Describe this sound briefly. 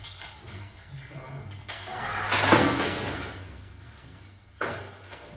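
Hydraulic loading rig of a structural test frame humming steadily as it works hard, while a composite wind turbine blade section under four-point bending gives several sharp cracks.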